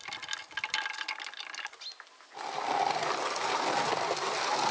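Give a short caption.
Hand-cranked rotary drum grater grinding nuts into a glass bowl.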